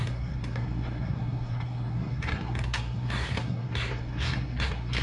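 Ratchet wrench clicking as the rear axle nut of an electric scooter is tightened: a run of sharp clicks, about three a second, starting about halfway through, over a steady low hum.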